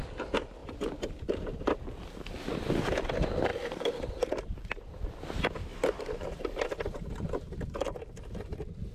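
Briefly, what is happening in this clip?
Snow crunching and clothing rustling close to the microphone, with irregular scrapes and knocks as someone kneels and shifts on the snowy ice.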